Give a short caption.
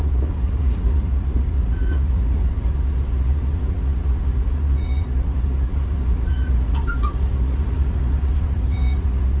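Double-decker bus's diesel engine and running noise from the upper deck.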